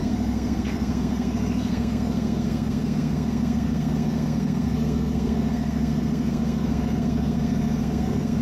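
Small engine of a ride-on miniature train's locomotive, idling steadily with an even, unchanging note.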